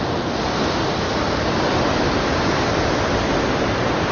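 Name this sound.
ocean surf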